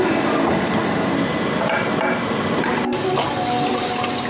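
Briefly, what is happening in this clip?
Food sizzling in a frying pan, with a few sharp clicks of a utensil against the pan.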